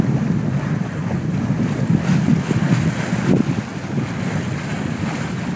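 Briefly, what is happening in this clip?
Wind buffeting the microphone and water rushing along the hull of a Hanse 400 sailing yacht under sail.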